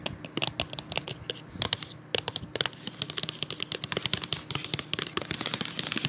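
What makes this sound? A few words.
gum package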